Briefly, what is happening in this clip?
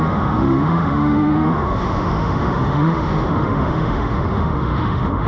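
Motocross bike engine at full race pace, heard from on board, its pitch climbing and dropping back several times as the rider accelerates and shifts up.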